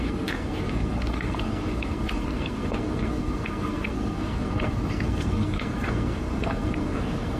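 A mouthful of grapes being chewed close to the microphone: a run of small, irregular clicks.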